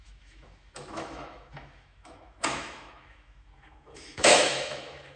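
A few separate knocks and clunks on the metal of a garden tractor as it is handled, the loudest about halfway through ringing out for over a second. No engine running or cranking is heard.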